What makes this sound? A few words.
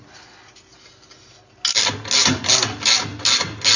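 ratchet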